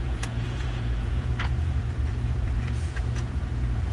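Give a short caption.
Plastic window tint film crackling and ticking in scattered bursts as it is handled and laid against wet glass, over a steady low hum.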